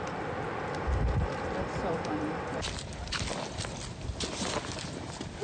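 Footsteps on a muddy dirt trail, faint: a low thud early on, then a run of sharp steps in the second half.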